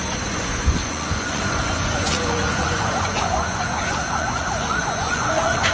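A siren warbling quickly up and down, starting about two seconds in, over a steady low background rumble, with a short thump about half a second in.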